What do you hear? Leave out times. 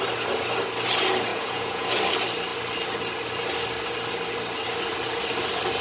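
High-pressure washer jet hissing and spattering against a car's underbody and wheel arches, with a steady hum underneath. It turns briefly louder a few times.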